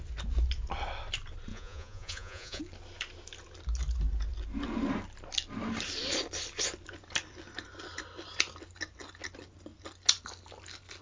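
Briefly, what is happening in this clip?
Close-up chewing and wet mouth clicks of people eating boiled octopus tentacles.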